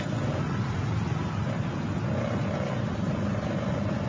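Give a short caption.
Steady motor-vehicle and road noise while riding through city traffic close behind a scooter, engines running without a break.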